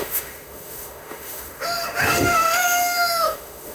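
A rooster crowing once, about two seconds in: a single drawn-out crow lasting under two seconds.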